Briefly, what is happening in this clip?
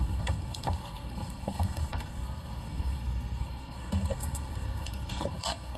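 Scattered clicks, clinks and knocks of a glass jar, a metal spoon and a stainless steel mixing bowl being handled and set down on a kitchen scale.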